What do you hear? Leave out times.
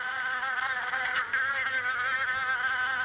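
Loud, continuous buzzing of a flying insect, wavering in pitch, with two brief breaks.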